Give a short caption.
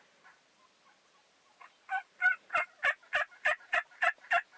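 Turkey yelping.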